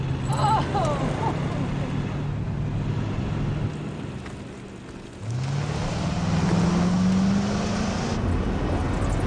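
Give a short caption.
Vehicle engine running steadily.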